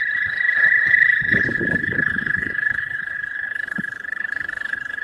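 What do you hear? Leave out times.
A chorus of toads, which the uploader suspects are American toads, giving long, steady, high trills. Several toads overlap at slightly different pitches.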